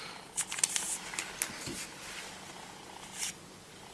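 Trading cards sliding and rubbing against each other as they are flipped through by hand: a soft rustle in the first second, then a few light clicks as card edges snap past one another.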